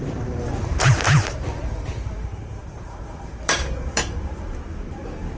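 Two sharp knocks about half a second apart, with a brief rasping noise a couple of seconds before them.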